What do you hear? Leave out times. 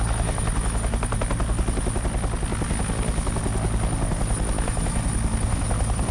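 Helicopter overhead: a steady, rapid rotor chop with a constant high whine above it.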